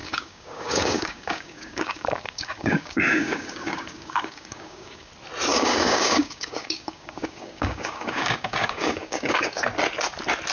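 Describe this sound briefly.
Close-up eating sounds.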